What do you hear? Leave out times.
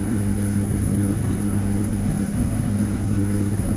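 Fishing trawler's inboard diesel engine running steadily, a constant low drone.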